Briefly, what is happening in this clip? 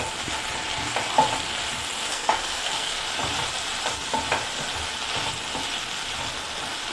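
Diced chayote frying in a nonstick pan, sizzling steadily while a spatula stirs and turns the soft pieces, with irregular light knocks and scrapes of the spatula against the pan.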